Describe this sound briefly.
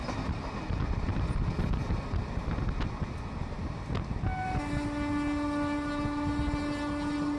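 Trains running alongside each other.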